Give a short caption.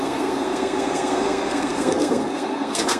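Interior running noise of a BTZ-5276-04 trolleybus in motion.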